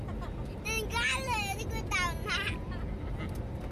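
Steady low drone of an airliner's passenger cabin, with a young child's high-pitched voice rising and falling twice, about a second in and again about two seconds in.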